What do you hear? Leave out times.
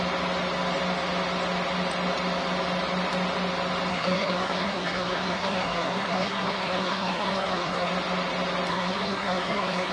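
Steady fan hum: a constant low tone over an even whooshing hiss that does not change.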